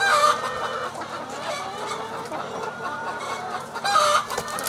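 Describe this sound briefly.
A large flock of brown laying hens clucking and calling over one another.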